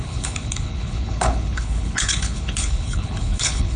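Small paintbrush sweeping loose soil off the outside of a steel compaction mold and its baseplate: irregular light ticks and clicks over a low steady hum.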